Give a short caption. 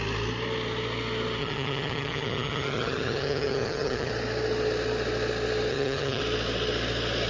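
Mahindra tractor's diesel engine running as it drives through mud.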